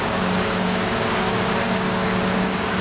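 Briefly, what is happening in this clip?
DJI F550 hexacopter's motors and propellers, heard through the onboard camera, running with a steady hum and wind rushing over the microphone.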